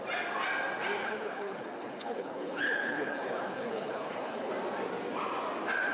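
Dogs whining and yipping in a few short, high-pitched calls over a steady murmur of crowd chatter.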